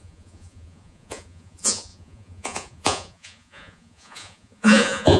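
Small plastic spray bottle being handled: a scattered series of short clicks and brief hisses, the loudest two near the end.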